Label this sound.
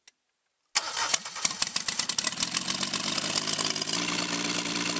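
car engine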